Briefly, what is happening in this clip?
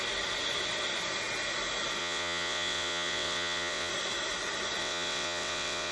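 Electric heat gun running steadily, a rushing blast of air with a faint motor whine, played over wet resin to spread the white into cells and lacing.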